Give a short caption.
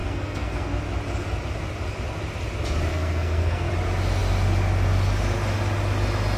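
Heavy diesel engine of a construction machine running steadily.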